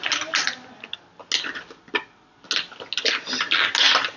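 Small plastic make-up containers clicking and rattling as they are handled and searched through, in irregular bursts, the loudest about three and a half seconds in.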